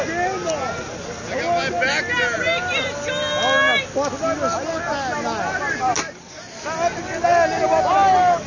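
A crowd shouting and calling out, many voices overlapping, with a few long held calls. A single sharp crack about six seconds in is followed by a brief lull.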